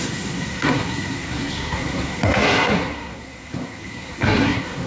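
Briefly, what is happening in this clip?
Skateboards in use on the ramps: wheels rolling with a steady low rumble, broken by sharp thumps and clacks of boards landing and slapping down several times.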